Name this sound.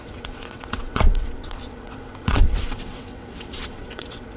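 carving knife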